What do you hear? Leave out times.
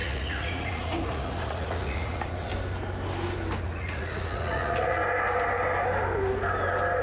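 Yucatán black howler monkeys roaring in the dawn chorus.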